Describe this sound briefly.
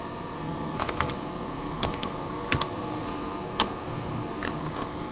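Computer keyboard being typed on: a dozen or so short, irregular key clicks over a steady background hiss.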